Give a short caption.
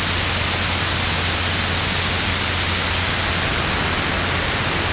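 Robinson R22 helicopter in steady cruising flight: constant engine and rotor noise with a strong low hum, mixed with wind rushing over the microphone.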